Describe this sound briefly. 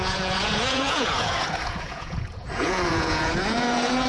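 Radio-controlled speedboat's motor whining under throttle.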